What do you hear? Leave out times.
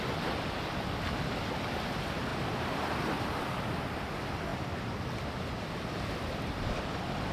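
Sea surf surging and washing through a narrow shore gully, with wind on the microphone.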